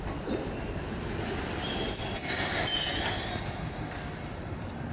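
Train wheels squealing on the rails: a cluster of shrill, high-pitched squeals rises about two seconds in and fades out by about four seconds, over the steady low running noise of an Izuhakone Railway Daiyuzan Line electric train.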